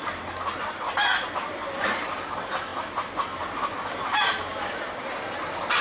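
Chickens clucking: a few short calls about one and a half seconds in, again about four and a half seconds in, and a pair near the end.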